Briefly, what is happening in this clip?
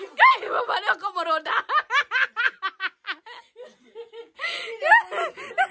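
A person laughing in many short, high-pitched bursts.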